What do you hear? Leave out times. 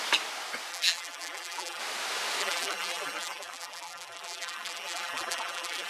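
A steady rushing hiss that slowly swells and fades.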